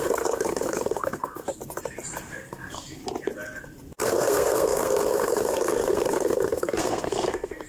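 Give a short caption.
Plastic salad spinner running, its unbalanced basket whirring and rattling inside the bowl, heard in several short takes cut together.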